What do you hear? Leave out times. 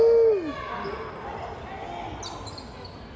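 A high school basketball game in a gym: the ball bounces on the hardwood while the crowd talks in a large echoing hall.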